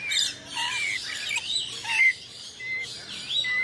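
Rainbow lorikeets calling: a quick run of short chirps and gliding notes, with a few brief steady whistles in the second half.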